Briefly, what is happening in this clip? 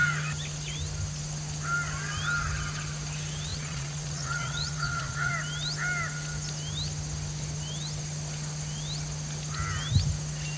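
Crows cawing around a dhole kill.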